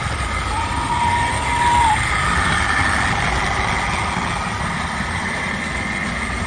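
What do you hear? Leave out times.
Hornby OO gauge model trains running on the layout: a steady low rumble and motor hum with some wheel noise.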